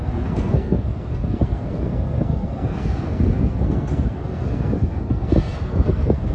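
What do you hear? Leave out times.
Freight train's refrigerated boxcars rolling across a river trestle bridge: a continuous low rumble of wheels on rail with scattered clicks over the rail joints, swelling louder a couple of times.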